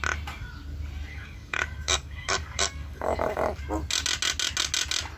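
Common myna calling: a few single sharp notes, a harsh grating chatter about two and a half seconds in, then a fast run of about eight loud sharp notes near the end.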